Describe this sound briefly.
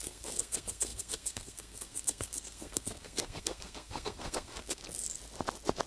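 Fingertips rubbing, pressing and sliding over the silicone ear of a dummy-ear microphone, heard right at the mic as close, crackly scratching and rustling with many small clicks.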